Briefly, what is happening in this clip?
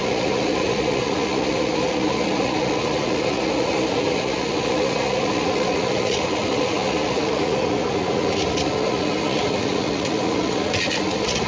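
An electric fan motor running steadily with a hum, having just come up to speed.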